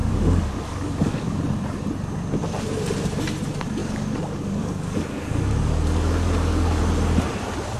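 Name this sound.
wind noise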